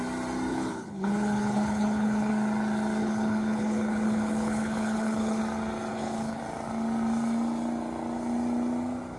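Lifted diesel pickup doing a burnout. The engine revs up hard, dips for an instant about a second in, then holds a steady high-rpm note while the tires spin and smoke.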